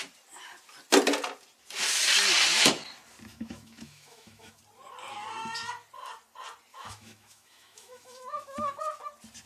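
Chickens in a coop clucking: a drawn-out call about halfway through and a quick run of short, wavering clucks near the end. Loud harsh rasping noises fill the first three seconds.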